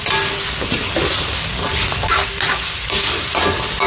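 A spatula scraping and knocking against a pan, stirring chicken pieces and green peas as they sauté, over a steady sizzle. The knocks come irregularly, about eight times, and some leave a short metallic ring.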